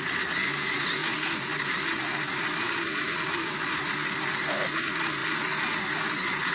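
Stihl FS90R string trimmer's engine running steadily, with the hiss of its whirling line cutting through thick grass.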